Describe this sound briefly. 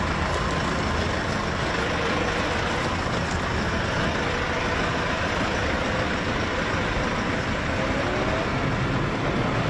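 Several large farm tractors' diesel engines running as they drive past and idle in a convoy, a steady low engine hum under traffic noise.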